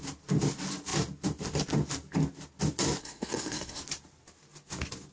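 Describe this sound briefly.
Toilet paper rustling and crinkling as a cat claws and bats at the roll, pulling sheets off it, in quick irregular scratchy bursts.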